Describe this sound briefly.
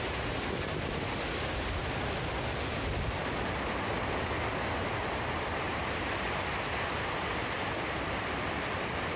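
Steady, loud rushing noise with no distinct events.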